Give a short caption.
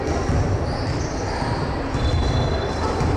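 A basketball being dribbled on a gym floor, with short high sneaker squeaks scattered through it.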